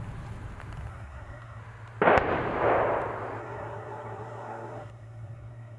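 A distant shell exploding on impact: one sudden boom about two seconds in, followed by a rolling echo that fades over the next few seconds.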